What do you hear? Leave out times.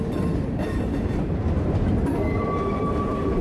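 Freight train of gondola cars rolling past close by: a steady rumble of steel wheels on rail.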